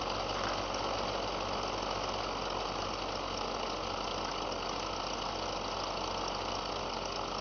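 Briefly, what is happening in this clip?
Backpack paramotor engine and propeller running steadily as it pulls a skier over snow. It grows louder as it approaches, breaks off at a cut.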